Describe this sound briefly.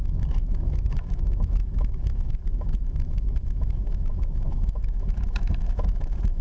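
Car driving slowly, heard from inside the cabin: a steady low rumble of engine and tyres on the road, with scattered light clicks and rattles.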